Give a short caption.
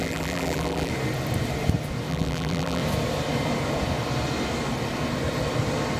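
Airbus A320's jet engines running at low taxi thrust, a steady rumble.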